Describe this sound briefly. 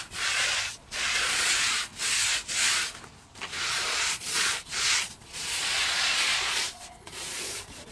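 A wool rug being scrubbed by hand.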